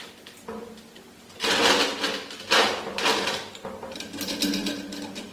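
Steel parts being handled and fitted together: a bolt and nut clinking and scraping against a steel square-tube lever and flat bar. The sound comes in irregular bursts of rattling, loudest about one and a half and two and a half seconds in.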